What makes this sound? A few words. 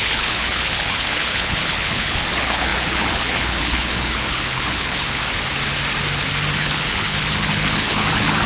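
water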